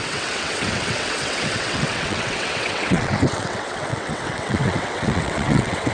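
Shallow, fast river rushing over stones and gravel: a steady hiss of water whose higher part drops away about two and a half seconds in. Wind buffets the microphone in low gusts throughout.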